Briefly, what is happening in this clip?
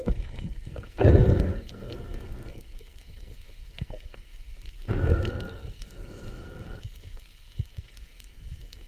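Muffled underwater water noise around a freediver, with low rushes and knocks.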